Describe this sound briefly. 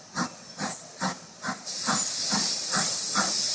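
Strasburg Railroad No. 90, a 2-10-0 steam locomotive, pulling seven loaded freight cars.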